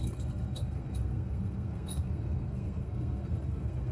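Steady low background rumble with a few faint light clicks in the first half, as glass test tubes are handled.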